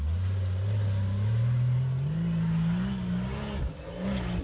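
Competition 4x4 truck's engine revving hard under load up a steep hill climb, its pitch rising in steps, dipping briefly about three and a half seconds in, then rising again near the end.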